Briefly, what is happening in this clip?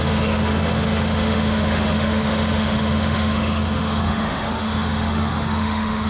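Tractor's diesel engine running as it pulls a strip-till cultivator through stubble, fading steadily as it moves away.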